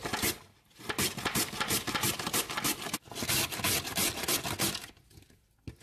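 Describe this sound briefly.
Raw beetroot skin being pared off with a small knife in short, light scraping strokes.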